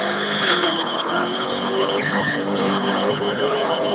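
V8 car doing spinning donuts: the engine is held at high revs, its pitch rising and falling, while the spinning rear tyres squeal against the tarmac.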